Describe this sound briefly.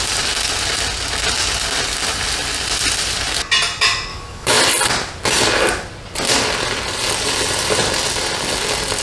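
Electric arc welding on steel: the arc runs with a steady crackling sizzle.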